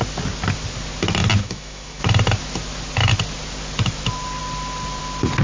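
Bursts of quick mechanical clicks from a CB radio's rotary channel selector being turned through its detents to change channel, with single clicks between. The loudest clicks come near the end, and a steady high tone starts a little after four seconds in.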